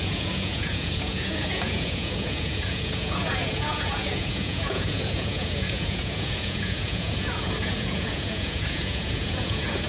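Thin-sliced beef and onions sizzling steadily in a shallow sukiyaki pan, with a few light clicks as chopsticks turn the meat.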